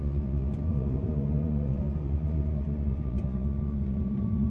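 Steady drone and rumble inside an airliner cabin, with a constant low hum and a couple of faint clicks.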